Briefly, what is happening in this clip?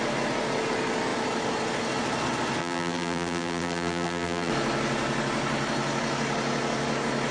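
2015 Cummins ISX15 inline-six diesel engine running steadily on a test stand, at constant speed with no change in pitch. The engine is running well, with no knock or miss.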